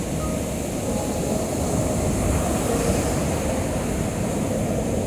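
Ocean surf breaking and washing up a sandy beach, a steady rushing rumble.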